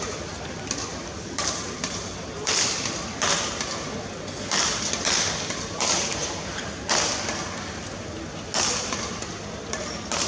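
Badminton rackets striking the shuttlecock in a rally: a string of sharp hits about once a second, each ringing briefly.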